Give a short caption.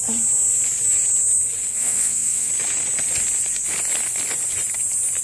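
Steady high-pitched drone of forest insects.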